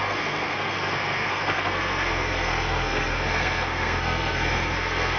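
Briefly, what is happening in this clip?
Volvo BM EL70 backhoe loader's diesel engine running steadily as its backhoe digs.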